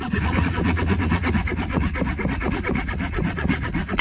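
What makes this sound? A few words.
hand saw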